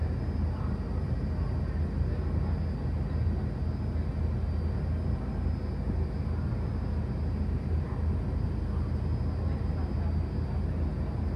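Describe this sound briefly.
Steady low engine drone of a ferry boat under way, heard on board, with an even rumble that holds at one level throughout.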